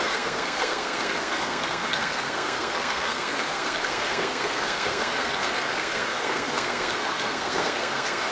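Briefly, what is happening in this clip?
Steady rain falling on leafy foliage, a constant hiss full of small individual drop hits.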